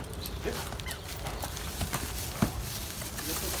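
A foal's hooves stepping on dirt and grass as it is led at a walk: irregular soft thuds and clicks over a steady low rumble.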